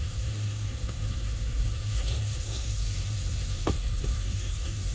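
Compressed air hissing steadily from a poorly sealed hose coupling while a nail gun's air cylinder is filled from a compressor to about 90 psi. A single short click about four seconds in.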